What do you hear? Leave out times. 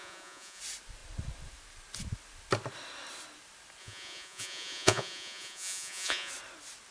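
Clear acrylic stamp block knocked against an ink pad and pressed onto card as a word stamp is inked and stamped several times: a few sharp taps spread through.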